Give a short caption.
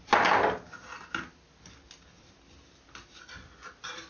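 Small hammer tapping a thin copper sheet over a steel bar held in a vice, shaping the seam of a copper boiler shell.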